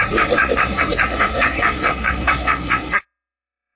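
A man laughing hard in a rapid, even run of loud bursts, about five or six a second, with a honking, quack-like edge. It cuts off suddenly a little over three seconds in.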